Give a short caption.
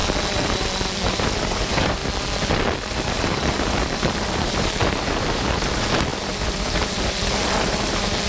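Multirotor drone's motors and propellers running steadily, heard close up from the camera on the drone, with a steady hum and heavy wind buffeting on the microphone.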